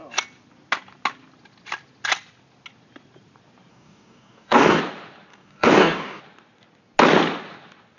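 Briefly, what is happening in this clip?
Rifle fire in quick strings.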